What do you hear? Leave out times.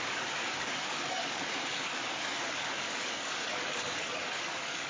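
Heavy rain and hail falling on a paved road: a dense, steady hiss with scattered small ticks.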